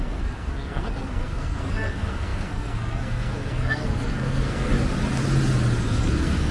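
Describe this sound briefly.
Downtown street traffic: a steady rumble of car engines and tyres.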